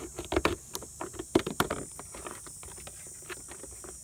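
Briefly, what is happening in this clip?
Hand work on a scooter's plastic leg shield: irregular small clicks and scrapes as a blade shaves the edge of a drilled hole and a 12 V socket and its wires are handled.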